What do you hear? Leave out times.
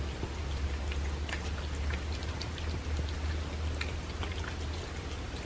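Several cats eating homemade raw food from plates: scattered small wet chewing and licking clicks over a low steady hum.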